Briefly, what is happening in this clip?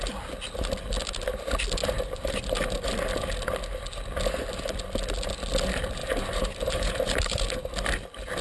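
Ride noise from a 2011 Torker DX mountain unicycle going downhill on a rocky dirt trail, picked up by a camera mounted on the unicycle: continuous rattling and scraping of the knobby tyre over dirt and rock, with frequent sharp knocks from bumps.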